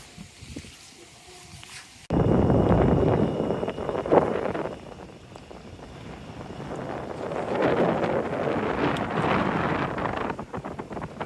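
Wind buffeting the microphone, coming in suddenly about two seconds in and rising and falling in gusts before dropping away near the end.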